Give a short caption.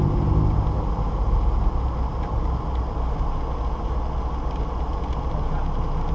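Inside the cabin of a Subaru BRZ.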